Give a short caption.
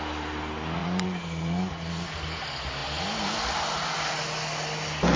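Car engine revving as the car slides sideways through a cone course on snow, its pitch climbing and falling with the throttle.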